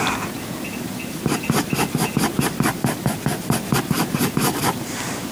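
Wooden pencil scratching on paper in a run of quick short strokes, about six a second, starting after about a second and a half and stopping near the end.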